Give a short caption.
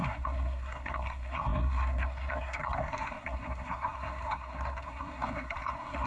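Water sloshing and splashing against the hull of a small Northeaster Dory sailboat moving through choppy water, with frequent small slaps and knocks, over a steady low rumble.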